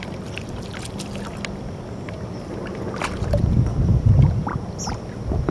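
Light water splashing and lapping beside a pontoon boat as a small hooked fish is played at the surface and brought to hand. Scattered faint clicks, and a louder low rumble around the middle.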